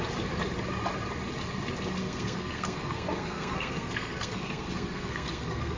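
Water running from a sink tap while hands are rinsed under it, a steady splashing with small scattered clicks and drips, as a hand scrub is washed off.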